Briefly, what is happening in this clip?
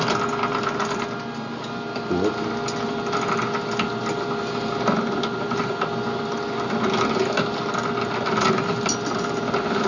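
Small electric motor running steadily with an even hum, turning a drill chuck that spins a knitting needle while fine copper wire winds tightly onto it, with faint scattered ticks of the wire.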